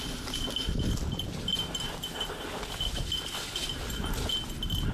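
A small dog bell jingling on and off, over the low thud of footsteps on grass, with one heavier thump about a second in.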